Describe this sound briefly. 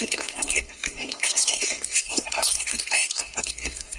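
Close-miked eating sounds: chewing and crunching of air-fried makchang and garlic, with many small wet mouth clicks.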